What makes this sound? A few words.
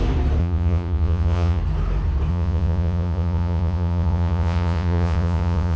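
truck engine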